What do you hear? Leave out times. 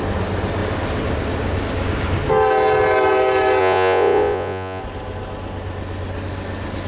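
Approaching Norfolk Southern freight train: a low diesel-locomotive rumble slowly growing louder.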